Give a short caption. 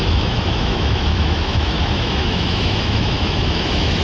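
Wind buffeting the microphone outdoors: a steady low rumble with a hiss above it.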